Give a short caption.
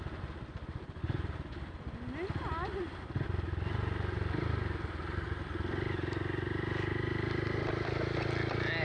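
Honda motorcycle engine running steadily at riding speed on a dirt road, heard from the rider's own bike with road and wind noise.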